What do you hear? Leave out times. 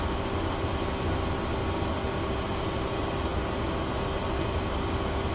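Steady background hum and hiss with a low rumble and a faint steady tone, unchanging throughout.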